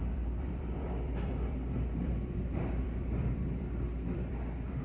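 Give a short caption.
Steady low rumble of a commuter train's railcar running, heard from inside the passenger cabin as it passes along a station platform.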